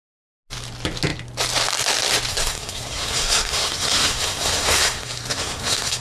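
Bubble wrap being pulled open and crinkled by hand around a 3D-printed terrain piece, a continuous crinkling with sharp crackles and a few louder snaps, starting just under a second in.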